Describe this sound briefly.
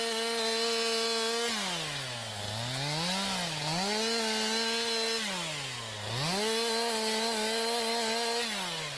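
Stihl two-stroke chainsaw sawing wood.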